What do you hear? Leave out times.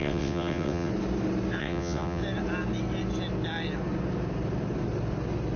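Shafiroff-built 598 cubic inch fuel-injected big-block Chevy V8 with a radical cam, heard from inside the car on the move and held at around 2,500 rpm, as this cam needs.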